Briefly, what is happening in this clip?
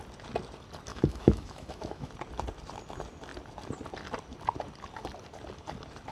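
Two dogs eating chopped chicken breast and vegetables from wooden bowls: continuous wet chewing and licking with many small clicks, and now and then a sharper knock of muzzle or teeth against a bowl.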